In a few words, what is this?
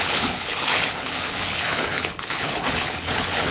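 plastic bag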